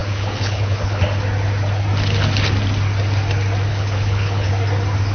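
Dry harvested swiftlet nests rustling and crackling as they are handled: a few short crackles, most of them about two to two and a half seconds in, over a steady low hum.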